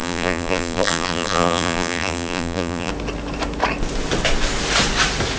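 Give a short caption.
Crusty, pan-toasted bread of a grilled cheese sandwich crackling and crunching as it is pulled apart, with scattered small clicks and soft tearing noises.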